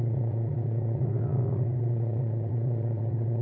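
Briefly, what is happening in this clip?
Metal lathe running steadily with a low, even hum as it spins an antique sewing machine handwheel on a mandrel, while oiled 1500-grit paper is pressed against the rim to polish it.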